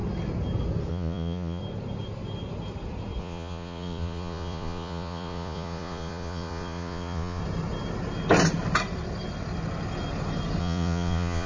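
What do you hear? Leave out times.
Truck diesel engine running steadily under a high-pitched warning beeper that beeps rapidly throughout.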